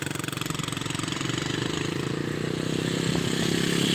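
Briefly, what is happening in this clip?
Motorcycle engine rising and falling in pitch as the throttle is opened and closed over and over, the bike ridden hard through tight turns around a cone course.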